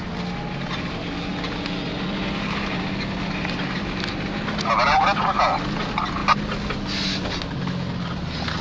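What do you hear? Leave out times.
Nissan Patrol 4x4 engine running steadily while driving slowly off-road, heard from inside the cabin.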